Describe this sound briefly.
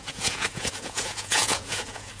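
Soft sponge foam being torn by hand.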